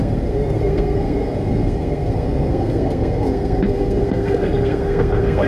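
Cabin noise of a McDonnell Douglas MD-88 taxiing: a steady low rumble from its rear-mounted Pratt & Whitney JT8D engines at idle and the cabin air. A steady hum joins about halfway, and two sharp clicks come near the end.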